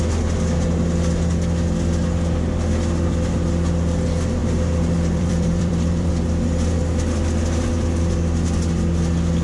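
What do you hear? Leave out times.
New Holland self-propelled grape harvester running steadily while it harvests along a vine row, heard from inside the cab as a constant low drone.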